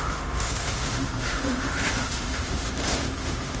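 Rumbling handling noise from a phone carried at walking pace, over a faint steady hum.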